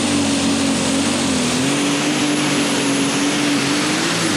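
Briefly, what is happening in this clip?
Light Super Stock International pulling tractor's turbocharged diesel engine running at full power down the track.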